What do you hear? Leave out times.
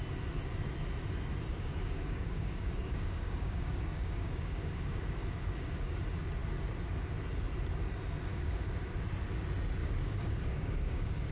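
Vehicle driving slowly along a rough dirt track, heard from inside the cab: its engine and tyres make a steady low rumble.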